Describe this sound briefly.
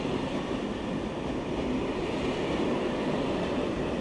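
Passenger train coaches rolling past close by: a steady rumble of wheels on rails.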